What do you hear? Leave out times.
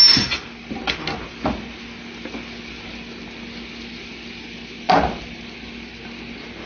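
Scattered clinks and knocks of metal utensils against pans and dishes.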